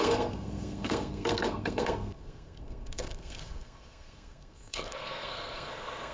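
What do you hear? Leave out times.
Camp dishes, pots and cutlery being handled: a run of sharp clinks and knocks, some ringing briefly.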